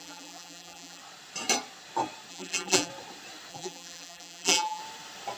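A utensil knocking and scraping against a frying pan several times as chicken pieces are stirred, over a faint steady sizzle of the chicken frying.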